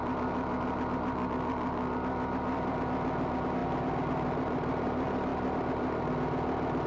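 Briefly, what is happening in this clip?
Single-cylinder dirt bike engine idling steadily.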